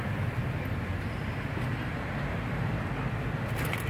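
Steady low mechanical hum over background noise, with a few light clicks near the end.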